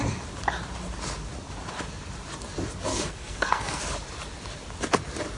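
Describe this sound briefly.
Low room sound with scattered faint clicks and knocks, the handling noise of small movements close to the microphone.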